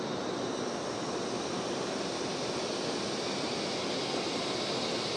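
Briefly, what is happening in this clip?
JR West 700 series Rail Star shinkansen starting to pull out of the platform: a steady rush of running and equipment noise.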